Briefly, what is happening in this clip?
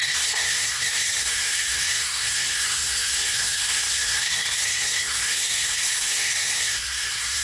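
Micro quadcopter's tiny propeller motors whining steadily in flight, the pitch wavering up and down as the throttle changes.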